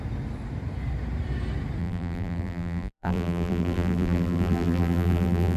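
Passenger boat engine running with a steady low rumble. The sound cuts out for a moment about three seconds in and comes back louder.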